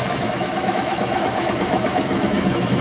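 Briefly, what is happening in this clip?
Electric drill turning a hole saw through the sheet-metal casing of a Hotpoint 1012 spin dryer, running steadily under load.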